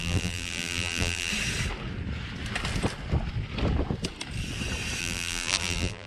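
Mountain bike ridden along a dirt trail: wind buffeting the camera's microphone and the bike knocking and rattling over the ground make a constant rumble. Twice, for under two seconds each time, the rear hub's freewheel buzzes as the rider coasts, starting and stopping abruptly.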